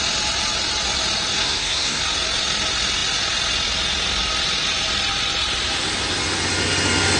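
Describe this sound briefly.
Homemade bandsaw sawmill running and ripping lengthwise through a trembesi (rain tree) log: a steady motor hum under the hiss of the band blade in the wood.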